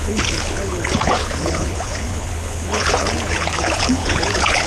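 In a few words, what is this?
fish splashing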